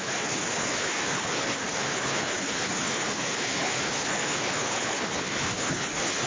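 Heavy thunderstorm rain pouring down onto a flooded street: a steady rushing hiss of downpour and running water.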